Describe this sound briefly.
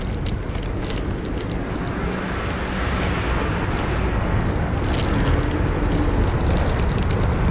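Street noise heard from a moving bicycle: a steady low rumble of wind on the bicycle-mounted camera's microphone, mixed with road traffic that swells a few times as vehicles pass. Scattered light clicks run through it.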